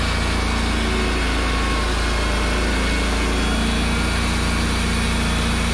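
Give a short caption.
Wood-Mizer LT15 portable band sawmill's engine running steadily at idle, with a few sharp knocks from the log being turned with a cant hook.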